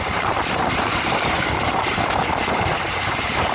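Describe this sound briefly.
Riding a motorcycle through traffic: wind rushing over the microphone, with engine and road noise underneath.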